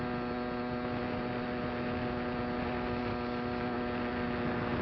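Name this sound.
motorcycle engine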